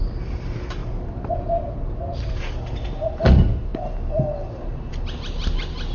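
A car door of a Mini Countryman is shut with a single solid thunk a little past halfway through, over a steady outdoor background with short bird calls, some like doves cooing.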